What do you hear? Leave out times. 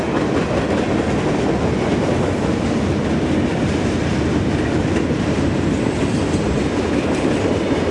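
Freight train of boxcars and flatcars rolling past at speed: a steady rumble of wheels on rail with a clickety-clack over the rail joints.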